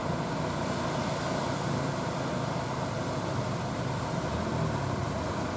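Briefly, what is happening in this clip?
Small fishing-boat engine running steadily at a constant pitch, over the rush of rough, fast-flowing river water.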